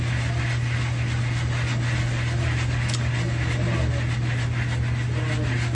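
A steady low hum with a faint even hiss above it, unchanging throughout.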